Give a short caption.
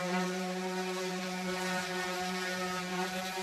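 Electric random orbital sander with 80-grit paper running steadily on a pine board: a constant motor hum with the scratch of the pad on the wood.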